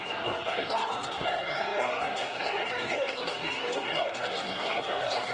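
Live arena sound of a basketball game: a ball bouncing on the hardwood court now and then, under a steady chatter of crowd voices.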